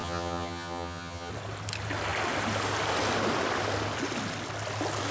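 Sea water washing and surging against shore rocks, swelling about two seconds in, with a single sharp click just before the swell and a steady low hum underneath.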